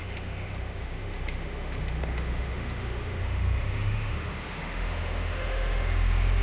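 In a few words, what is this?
traffic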